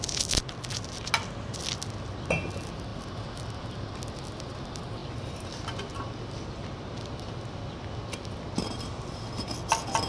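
Mason's steel trowel clinking and tapping against clay bricks and mortar during bricklaying: scattered sharp metallic clinks, some briefly ringing, with a cluster of them near the end, over a steady low hum.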